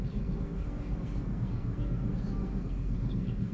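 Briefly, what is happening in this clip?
Steady low engine drone, with small birds chirping over it.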